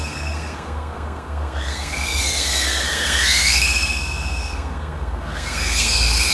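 Tiny 65 mm 1S whoop quadcopter's brushless motors and props whining, the pitch rising and falling with throttle and dropping out twice for under a second, over a low steady rumble.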